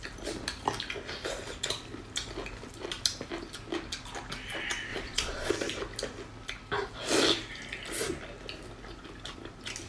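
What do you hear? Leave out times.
Close-miked eating of fatty braised pork: wet chewing, lip-smacking and slurping, with squelches of gloved hands tearing the meat. They come as irregular clicks with a handful of louder wet smacks.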